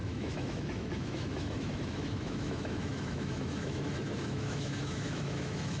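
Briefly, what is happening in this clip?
BNSF freight train rolling past with a steady rumble of wheels on the rails.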